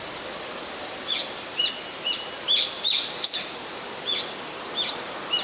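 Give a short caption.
Small birds chirping: short high calls scattered throughout.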